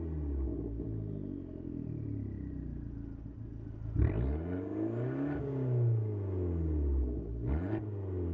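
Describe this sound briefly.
2013 Fiat 500 Abarth's turbocharged 1.4-litre MultiAir four-cylinder being revved in place through its dual exhaust. Quick blips come in four groups, each rev rising and falling back.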